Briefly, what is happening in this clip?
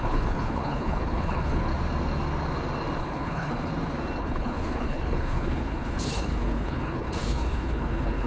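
Scania truck's diesel engine running at low revs while maneuvering a semi-trailer, its drone swelling and easing as the throttle changes. Short hisses of compressed air come several times.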